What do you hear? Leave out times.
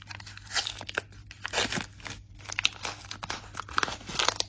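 Soap bar wrappers being torn open and crinkled by hand. The rustling and tearing come in bursts with quieter pauses between them, and a few single light knocks fall in the pauses.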